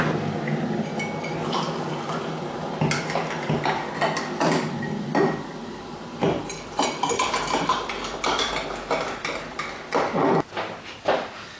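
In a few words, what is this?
kettle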